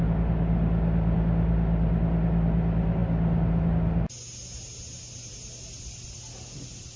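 A steady machine hum with a low, even drone, like a fan running, cuts off abruptly about halfway through. A quieter steady hiss with a high, even whine follows.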